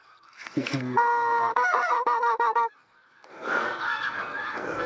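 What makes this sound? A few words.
goose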